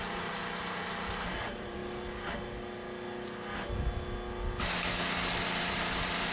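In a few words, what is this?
pressure washer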